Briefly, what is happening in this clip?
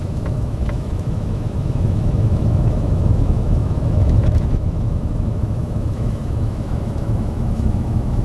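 A car driving along a winding road, heard from inside the cabin: a steady low rumble of engine and tyre noise.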